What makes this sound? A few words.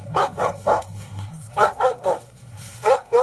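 dog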